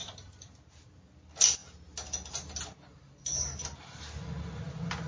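Scattered metallic clicks and clinks as the rear drum brake's rod adjuster nut is turned by hand to tighten the brake, the sharpest click about one and a half seconds in. A low steady hum starts near the end.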